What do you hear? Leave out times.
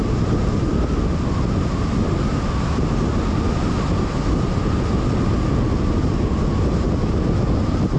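Steady road and tyre noise of a car driving at speed, with a thin whine held at about one pitch over it.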